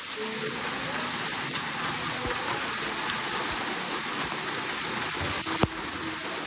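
Hail and heavy rain falling on wet paving and wooden outdoor tables: a dense steady hiss with scattered sharp ticks of hailstones striking, and one louder click about six seconds in.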